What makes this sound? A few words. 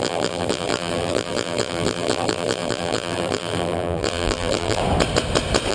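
paintball marker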